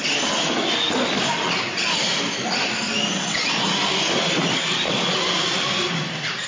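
Electric R/C monster trucks racing on a concrete floor: high motor whines that rise in pitch as they accelerate and hold, with scattered knocks and thumps from the trucks and their tyres.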